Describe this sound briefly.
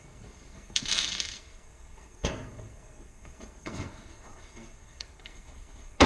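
Sheet-metal back panel of a range being pulled off and handled.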